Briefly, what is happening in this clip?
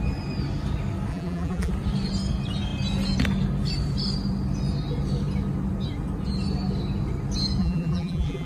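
Small birds chirping on and off over a steady low hum.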